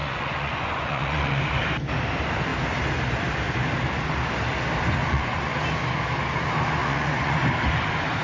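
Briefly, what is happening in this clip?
Steady road traffic noise from cars passing on a highway.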